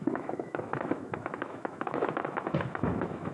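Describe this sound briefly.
Aerial fireworks display.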